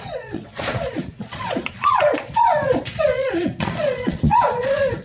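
Three-week-old whippet puppies whimpering and yelping: a quick run of short, high cries that fall in pitch, about two a second.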